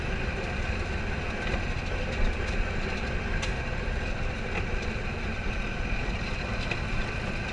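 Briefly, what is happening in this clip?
Open off-road buggy's engine running steadily while driving over a dirt trail, heard from the driver's seat.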